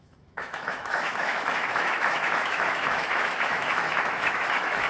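Audience applauding: the clapping breaks out suddenly about half a second in and carries on steadily.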